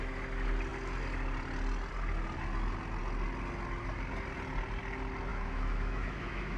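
Nissan Patrol 4x4 driving slowly up a loose-rock off-road track: a steady low engine rumble with a continuous hiss of tyre and ground noise.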